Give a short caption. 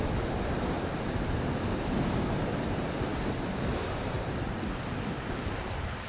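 White-water rapids of the Ganges rushing and splashing around an inflatable river raft, with wind buffeting the raft-mounted microphone.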